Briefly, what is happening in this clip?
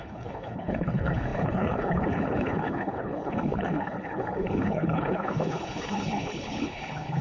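Scuba diver breathing through a regulator underwater.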